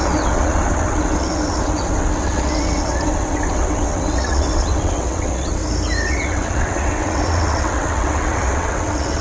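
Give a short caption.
Steady high insect chorus.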